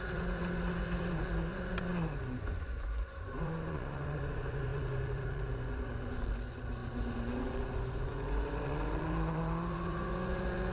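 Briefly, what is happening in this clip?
Sport motorcycle engine under hard track riding, the revs rising and falling with the throttle.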